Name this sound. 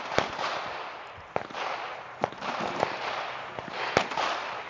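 gunshot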